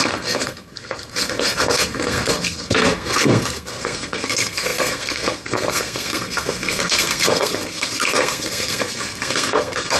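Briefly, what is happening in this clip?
Plastic parcel mailer and its padded inner wrap crinkling and rustling as they are pulled open by hand, with irregular crackles.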